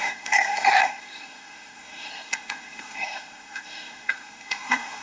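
Kitchen knife knocking on a wooden cutting board as a yellow bell pepper is sliced: a few louder knocks in the first second, then sparse faint ticks.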